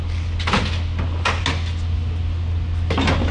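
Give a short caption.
Cordless impact guns and hand tools being set down and shifted in a metal tool-cabinet drawer.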